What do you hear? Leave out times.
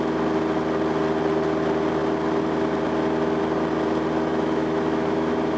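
Single-engine light aircraft's piston engine and propeller in steady cruise, heard inside the cockpit: a constant drone with several steady tones that does not change.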